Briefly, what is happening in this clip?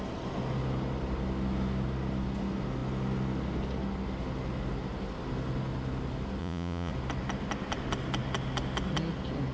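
50cc motorcycle engine running, its low note dropping out and coming back, over road noise.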